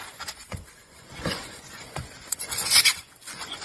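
Packing foam scraping and rustling as it is worked loose and pulled off a new trike's wheel by gloved hands: several short scrapes, with the loudest stretch about three seconds in.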